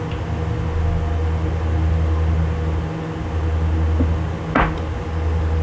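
Tarot cards being handled on a tabletop: a faint knock about four seconds in, then one sharp tap a moment later, over a steady low hum.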